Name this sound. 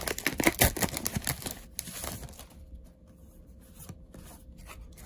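wrapper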